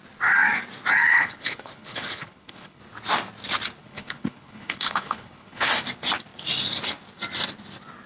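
Fresh green leaf crinkling and rustling as hands fold it closed around a filled rice-dough parcel, in a string of short, quiet crackles.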